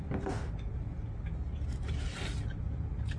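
Close-miked eating sounds: soft chewing and mouth clicks, with a brief rustle about two seconds in, over a low steady hum.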